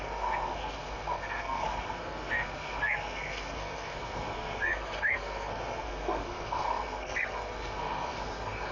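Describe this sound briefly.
Scattered short chirping calls, some high and squeaky, others lower, coming singly and in pairs at irregular intervals, over a steady background hiss.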